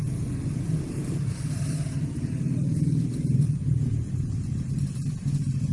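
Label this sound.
vehicle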